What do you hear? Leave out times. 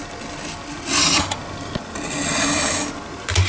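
Snap-off utility knife slicing through printed paper along a metal ruler.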